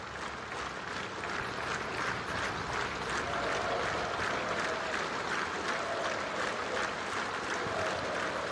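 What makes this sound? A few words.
applause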